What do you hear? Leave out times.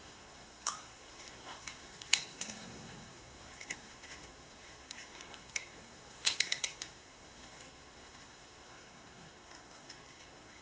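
Utility-knife blade slicing thin curled petals into a dry wood stick: scattered faint clicks and crackles as each shaving is lifted.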